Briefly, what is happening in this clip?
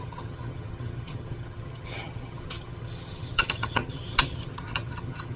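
Small clicks and knocks of a hard drive's metal base being turned over, set down on a desk and touched by fingers.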